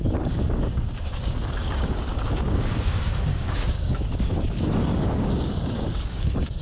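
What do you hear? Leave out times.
Loud wind buffeting the microphone: a steady low rumble that swells and eases unevenly, with no pause.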